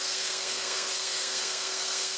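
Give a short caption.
Shop vac switched on.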